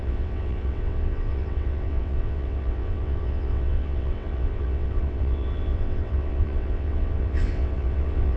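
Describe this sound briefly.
Long goods train approaching and passing.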